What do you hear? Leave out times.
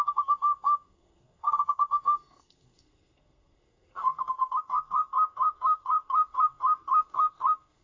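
Zebra dove (perkutut) cooing in quick trilled runs of clipped notes.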